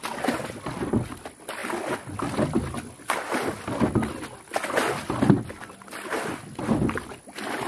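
Small boat on the water: irregular splashing and knocking strokes, roughly two a second, typical of a rowboat being paddled or moved about.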